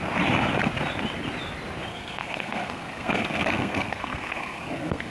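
Rustling and flapping of a fabric carp sack being handled on an unhooking mat, in a few short bursts, with one sharp click near the end.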